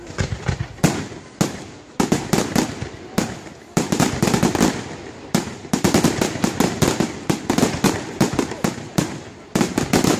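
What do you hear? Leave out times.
Aerial firework shells bursting in a fast, dense barrage of bangs and crackles.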